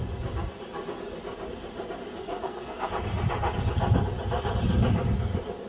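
Ex-Wemyss Private Railway No.17 steam locomotive working a train up a gradient as it goes away, its exhaust beats coming in a quick, even rhythm. Wind buffets the microphone with low rumbles at the start and again in the second half.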